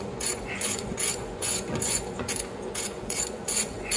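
Hand ratchet wrench being worked back and forth to run out a rear brake caliper mount bolt, its pawl clicking in short bursts about two to three times a second.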